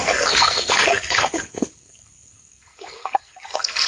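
Shallow swamp water splashing and sloshing as hands and legs work in it, in two spells with a quiet gap of about half a second in between.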